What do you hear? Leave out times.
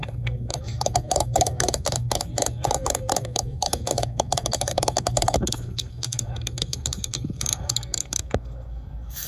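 Long fingernails tapping fast on a plastic phone case, in quick runs of sharp clicks.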